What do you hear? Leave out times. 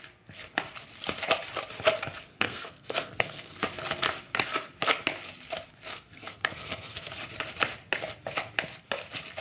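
Boiled fish flesh and peeled shrimp being mashed into a paste in a plastic basin: rapid, irregular scraping and squishing strokes against the bowl.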